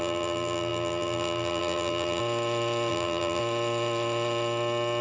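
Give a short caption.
Pneumatic air scribe running continuously with a steady, high-pitched buzz, its stylus chipping away concretion rock over a fossil crab's shell.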